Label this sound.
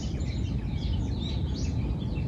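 birds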